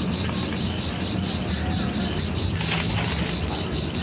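Insects chirping at night in an even pulse of about five a second, over a constant low rumble, with a few sharp clicks about three seconds in.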